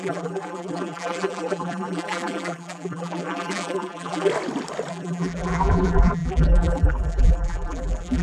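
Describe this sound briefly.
River water sloshing and swirling around a person moving through it.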